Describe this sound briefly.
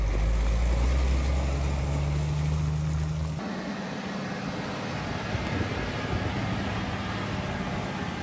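Heavy diesel engine running steadily.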